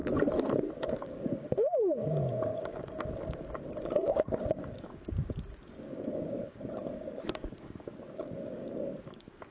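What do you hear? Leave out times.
Muffled underwater water noise picked up by the submerged camera: irregular gurgling and sloshing of water moved by the snorkeler's hands.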